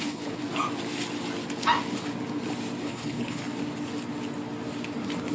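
French bulldog puppies giving short, high-pitched whimpering cries: three brief ones, about half a second in, one and a half seconds in, and a louder one near the end, over a steady low hum.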